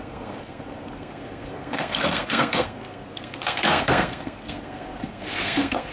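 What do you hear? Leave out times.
A cardboard box being opened by hand: scattered taps, scrapes and knocks on the cardboard.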